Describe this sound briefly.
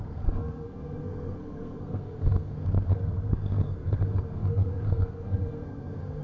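Riding noise picked up by a bicycle-mounted camera: a steady low rumble of tyres on the concrete path and wind over the microphone, with frequent knocks and rattles as the bike rolls over bumps and slab joints. A faint steady whine runs underneath.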